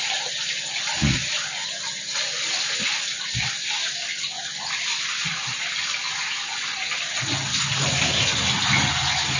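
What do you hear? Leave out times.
Kitchen tap running into a steel sink while lentils (dal) are rinsed in a steel plate held under the stream, water splashing and sloshing steadily.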